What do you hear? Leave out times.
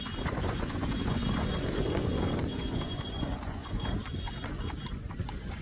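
Trotting horse's hooves clattering on asphalt while it pulls a spoked-wheel racing cart, mixed with the steady running of a motorcycle engine alongside and wind noise.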